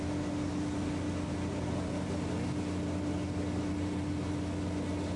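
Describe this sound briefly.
Loud, steady engine drone with a low hum that holds level throughout, without rising or falling.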